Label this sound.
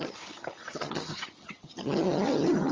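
dog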